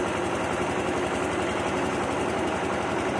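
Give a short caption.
Ursus 1201 tractor's six-cylinder diesel engine running steadily under load as its front blade pushes hay.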